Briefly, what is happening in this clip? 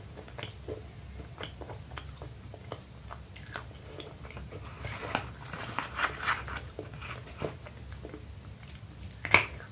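Close-up crunching and chewing of baked clay pieces in the mouth.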